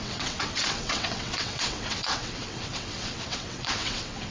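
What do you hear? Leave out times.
Hands handling a rolled receiving blanket and a rubber band, binding the two ends together.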